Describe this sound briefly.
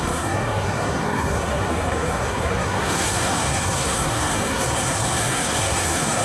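Small engine of a radio-controlled model autogyro running steadily while its rotor spins up on the takeoff roll.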